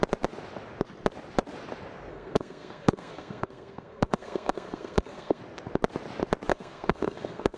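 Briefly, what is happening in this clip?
Fireworks display: a dense, irregular stream of launch thumps and sharp bangs from small aerial shells bursting, over a continuous crackle of crackling stars.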